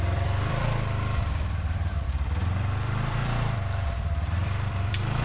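Polaris Xpedition side-by-side's engine running under load as it creeps forward and pushes past a fallen tree limb, the revs rising and falling. A short click sounds about five seconds in.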